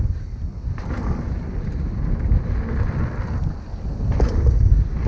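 Wind rumbling over the microphone with the rolling noise of a mountain bike riding down a dirt trail, and a few sharp rattles from the bike, the clearest about four seconds in.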